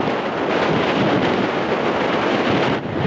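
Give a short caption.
Case IH 500 Quadtrac tractor running under load as a steady rumble while it pulls an anhydrous ammonia applicator, mixed with wind buffeting the microphone.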